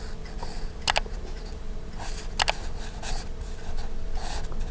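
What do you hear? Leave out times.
Graphite pencil scratching on sketch paper in short, irregular strokes as the first structure lines and outline are roughed out, over a steady low hum.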